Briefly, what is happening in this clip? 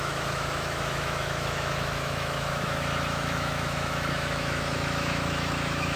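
Outrigger motorboat's engine running steadily under way.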